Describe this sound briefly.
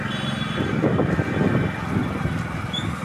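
Motor vehicle engine running steadily.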